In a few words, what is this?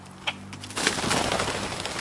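bird flock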